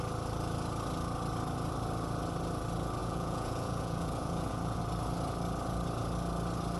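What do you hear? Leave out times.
Twin engines of a fiberglass outrigger boat running steadily at speed, loud.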